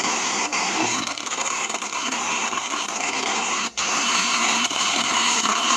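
GAONA AK-5590 AM/FM radio receiver hissing with loud static from its speaker as the tuning knob is turned between stations, faint snatches of sound breaking through. The static cuts out for an instant about three and a half seconds in. The radio, after its transformer repair, is powered and receiving.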